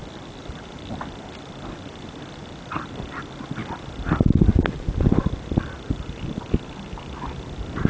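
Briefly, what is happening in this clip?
A German Shepherd and a young Staffordshire Bull Terrier play-fighting face to face, making scattered short dog noises.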